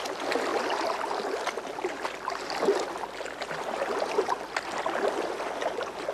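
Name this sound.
water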